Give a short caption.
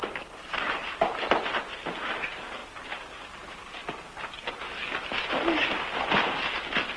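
Fistfight in a dirt street: repeated punch impacts and scuffling feet, with men's grunts and shouts.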